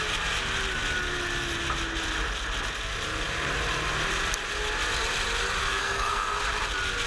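Pro Truck race engine running hard at racing speed, heard from a hood-mounted onboard camera with heavy wind and road rumble. The engine note slides down and back up with the throttle through the turns.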